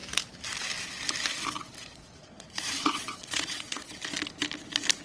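Small plastic bag of sequins crinkling as it is opened and handled. About three seconds in, sequins begin dropping into a clear plastic container with many quick light ticks.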